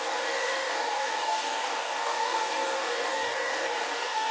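Cooling fan of an NF-9000 variable frequency drive running, a steady, noisy whir with a held whine in it.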